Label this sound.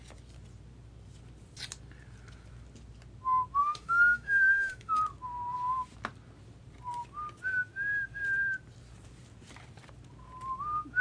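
whistling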